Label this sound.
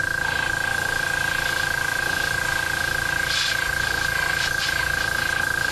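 airbrush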